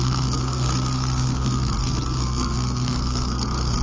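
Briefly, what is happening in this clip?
Honda Transalp motorcycle engine running at a steady road speed with wind rushing past, over a constant clicking from the rattling front-wheel camera mount.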